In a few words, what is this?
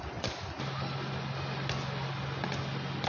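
drill command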